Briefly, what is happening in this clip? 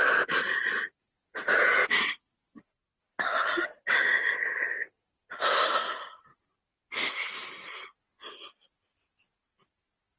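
A person crying in wheezing, gasping breaths, about eight sobbing breaths in a row with short gaps between them, too overwhelmed to speak.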